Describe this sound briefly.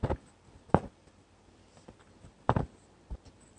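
Embroidery needle piercing the fabric and stranded cotton floss being drawn through it while working an outline stitch.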